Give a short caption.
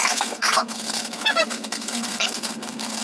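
Plastic snack-chip bags crinkling and rustling as they are picked up and spread out across a bed, with a few short high squeaks now and then.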